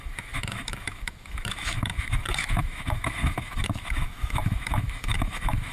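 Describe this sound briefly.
Footsteps on dry leaves and grass with rustling and knocking from a body-worn camera as the wearer moves about.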